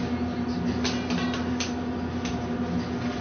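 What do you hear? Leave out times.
Steady machine hum with a constant low tone, broken by a few light clicks and taps.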